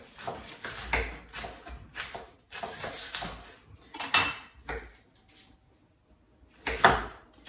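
Kitchen knives cutting cabbage and onion on cutting boards, in irregular knocks about two a second. The knocks stop for a second or two after the middle, then a hard knock comes near the end.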